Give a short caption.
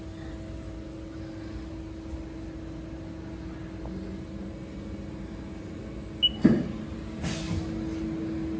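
Haas ST-20Y CNC lathe powering up: a short beep and click as a control-panel key is pressed.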